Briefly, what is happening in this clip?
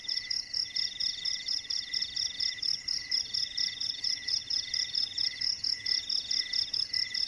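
Several crickets chirping together at different pitches and rhythms.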